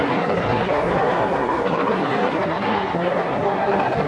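Steady dense roar of a B-52 bombing run, aircraft noise mixed with rumbling bomb blasts, with a thin whistle that slowly falls in pitch from about halfway through.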